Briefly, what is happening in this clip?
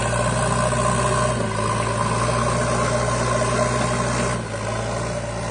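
JCB 3DX backhoe loader's diesel engine running under load as the front bucket pushes soil.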